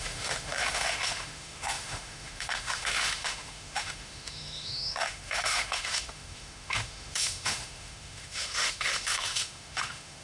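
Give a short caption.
Irregular crackling and tearing of dry plant material being handled by hand, in short clusters.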